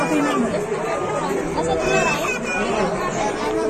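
Chatter of several people talking over one another, adults' and children's voices mixed together.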